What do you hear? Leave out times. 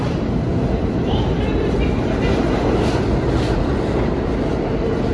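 R32 subway train pulling into an underground station, its steel wheels rumbling and clattering along the rails in a steady loud din as it runs along the platform.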